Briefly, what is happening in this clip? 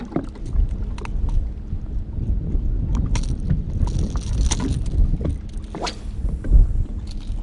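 Wind rumbling on the microphone, with scattered light metallic clicks and rattles from pliers and treble hooks as a lure is worked out of a northern pike's mouth.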